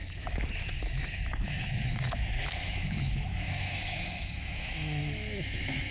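Underwater sound at a commercial diver's helmet: a steady low rumble with scattered sharp knocks and clicks.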